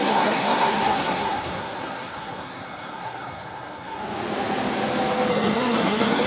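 Highway traffic passing on a wet road: tyre hiss with a whine from a vehicle going by at the start, fading about two seconds in, then another vehicle building up from about four and a half seconds in.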